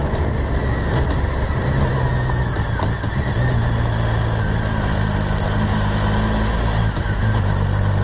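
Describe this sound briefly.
BMW K1200R motorcycle's inline-four engine running under way, with a steady rush of wind and road noise.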